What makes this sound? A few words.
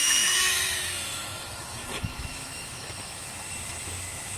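RC helicopter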